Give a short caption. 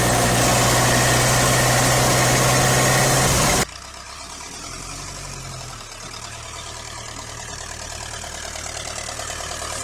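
1951 Ferguson TED20 tractor's four-cylinder engine running as the tractor is driven.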